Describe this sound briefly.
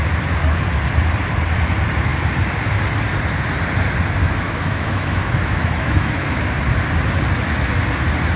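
Steady low rumble of outdoor background noise, even throughout, with no single sound standing out.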